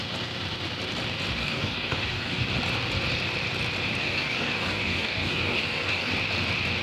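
Wire balloon whisk beating cake batter in a glass bowl by hand: a steady swishing, mixed with a steady background hiss.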